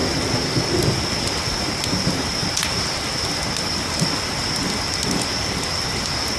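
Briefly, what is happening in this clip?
Layered night ambience: crickets trilling steadily under a hiss of rain, with sharp crackles and pops from a campfire scattered through.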